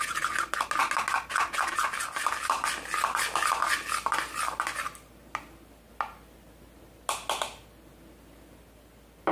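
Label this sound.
spoon stirring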